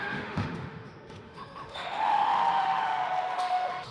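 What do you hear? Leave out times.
Basketball game play in a gym: the ball bouncing on the hardwood floor.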